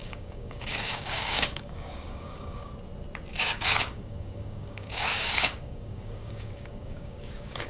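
Gerber Principle folding knife slicing through a sheet of paper, three separate short papery cuts a couple of seconds apart. The blade goes through cleanly because it is still very sharp without having been resharpened.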